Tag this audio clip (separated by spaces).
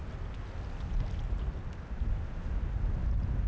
Monotonous Traffic Water Wind